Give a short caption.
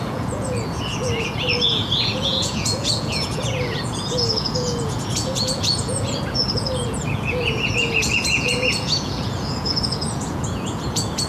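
Songbirds chirping and singing, many short calls and trills overlapping.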